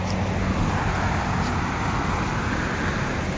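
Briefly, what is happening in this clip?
Steady low outdoor rumble.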